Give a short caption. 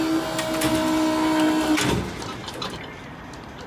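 SPX level-crossing barrier booms rising to upright.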